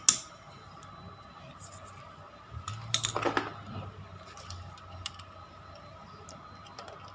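Small clicks and taps of hands handling the top of a motorcycle carburettor, with a sharp click just under half a second in and a brief rustling scrape about three seconds in.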